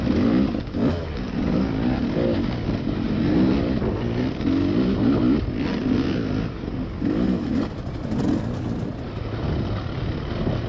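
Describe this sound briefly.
Two-stroke Rieju MR300 enduro motorcycle engine under way, revving up and falling back repeatedly as the throttle is worked on and off, heard from on board the bike.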